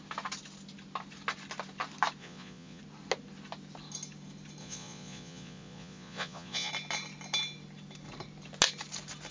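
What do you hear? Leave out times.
Small brass plugs with sealing washers being fitted and tightened into the tappings of a copper miniature locomotive boiler, blanking it off for a hydraulic test.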